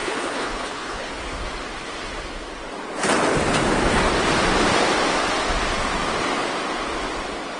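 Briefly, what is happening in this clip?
Small ocean waves breaking and washing up a sandy beach.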